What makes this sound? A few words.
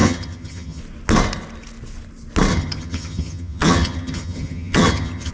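dough slapping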